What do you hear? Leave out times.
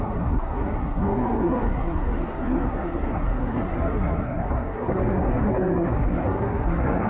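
Jet noise of Blue Angels F/A-18 Super Hornets flying past.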